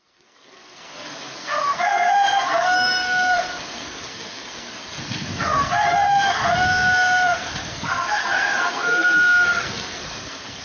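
Rooster crowing three times, each a long held call, over a faint outdoor background that fades in after about a second of silence.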